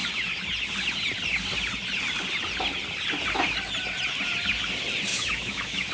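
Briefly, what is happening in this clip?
A large flock of young chickens peeping without pause, a dense chorus of overlapping high chirps with a few lower calls here and there.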